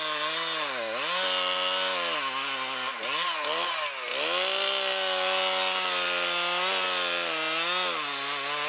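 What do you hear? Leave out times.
Large two-stroke Husqvarna chainsaw cutting through a big poplar trunk.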